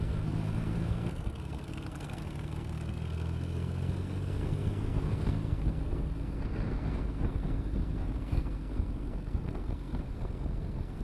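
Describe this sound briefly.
Diesel-engined motorcycle running under way, heard from the rider's seat with wind rushing over the microphone.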